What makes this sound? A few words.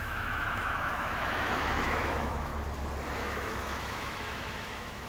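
fountain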